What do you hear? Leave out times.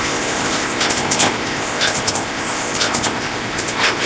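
Light, irregular clicks from a computer's keyboard and mouse being worked, several coming in quick pairs, over a faint steady hum.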